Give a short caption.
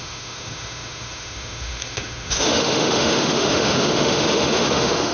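A central vacuum wall inlet: a couple of light clicks and a sharp clack as a wand is pushed into the inlet.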